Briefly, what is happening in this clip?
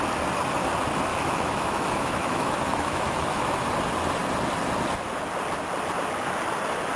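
Small mountain creek rushing over rocks in small cascades.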